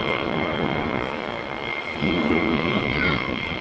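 Airbus A400M's four Europrop TP400-D6 turboprop engines and eight-bladed propellers droning overhead during a low display pass, with a steady high turbine whine over the propeller rumble that grows a little louder about two seconds in.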